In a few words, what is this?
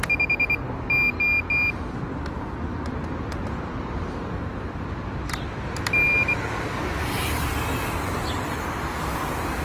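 quadcopter drone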